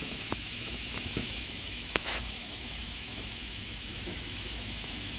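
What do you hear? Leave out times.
A few scattered light clicks and taps of hand tools working on a mower deck, over a steady hiss.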